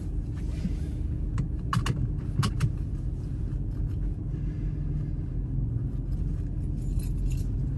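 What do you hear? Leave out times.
Car moving slowly, with a steady low engine and road rumble and scattered light clicks and rattles.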